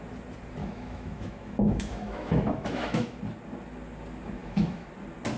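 Wooden paint stirrer pressing and tapping a rubber trim strip into the corner seam between bathroom-pod wall panels: a handful of irregular knocks and scuffs against the panels, the loudest about one and a half seconds in.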